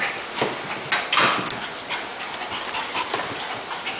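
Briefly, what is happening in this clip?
Havanese puppies playing on a hardwood floor: scattered scratches and taps of small claws and paws.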